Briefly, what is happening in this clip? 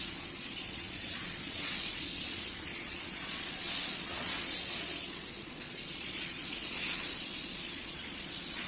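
Water spraying and running over a rug being washed, a steady rush with a faint steady hum beneath it.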